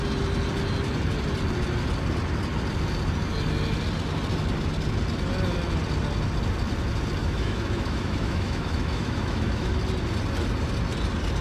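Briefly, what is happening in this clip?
Steady road and engine noise of a car being driven, heard from inside the cabin, mostly low in pitch and even throughout.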